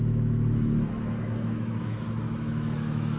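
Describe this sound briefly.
Rally car engines running close by, a steady low engine note that changes abruptly several times.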